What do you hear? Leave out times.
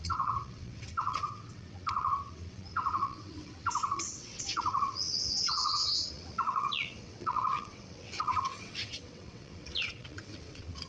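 Birds calling.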